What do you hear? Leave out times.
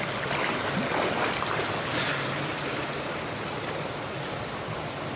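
Pool water splashing and sloshing as a person plunges his head under, settling into a steady wash of lapping water.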